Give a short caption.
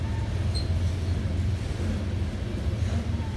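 Freight train passing close by, hauled by Kansas City Southern diesel locomotives: a steady low rumble of engines and rolling wheels that carries on as covered hopper cars roll past.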